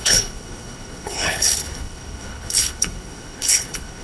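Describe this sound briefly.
Hand tools on the fill plug of a GM 14-bolt rear axle: scattered light metal clinks and a few sharp knocks as a 3/8 plug socket and extension are worked into the plug and tapped against the axle housing.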